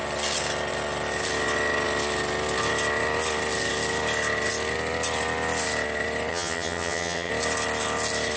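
Backpack brush cutter's engine running steadily at high speed, its pitch wavering slightly under load as the blade cuts through thick, dry cogon grass, with short crackles from the cut grass.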